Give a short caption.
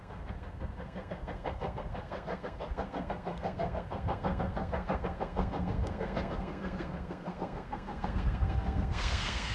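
Class 41 2-8-2 steam locomotive 41 1150 pulling a train away, its exhaust chuffing in a steady rhythm that grows louder as it comes close and passes.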